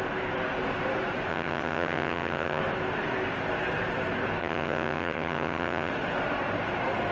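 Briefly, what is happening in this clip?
Steady background room noise with a faint, constant hum.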